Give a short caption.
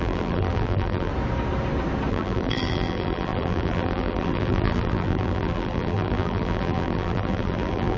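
Steady loud machinery noise in a steel-plate warehouse, with a thin steady whine, as an overhead crane carrying a plate-lifting clamp travels along the bay.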